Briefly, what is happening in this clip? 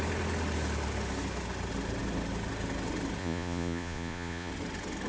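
A 4x4 pickup's engine running at low revs as it creeps along a dirt trail, heard from inside the cab as a steady low drone.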